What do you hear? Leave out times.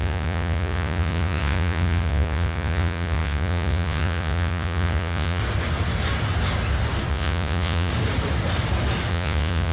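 Norfolk Southern freight train's open-top hopper cars rolling steadily past, a continuous deep rumble of steel wheels on the rails.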